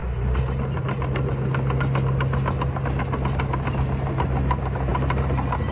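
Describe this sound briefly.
Heavy diesel dump truck engines running steadily at low revs.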